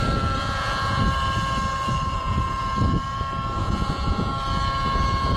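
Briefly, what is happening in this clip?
Raptor 50 Titan nitro RC helicopter in flight: its glow engine and rotor whine rise and fall in pitch as it manoeuvres, with wind buffeting the microphone.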